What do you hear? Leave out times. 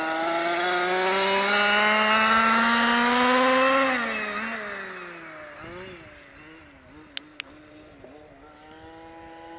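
Two-stroke petrol engine of a Losi 5ive-T 1/5-scale RC truck at high throttle, its buzzing note rising in pitch as it speeds away on long runs, dropping as it slows.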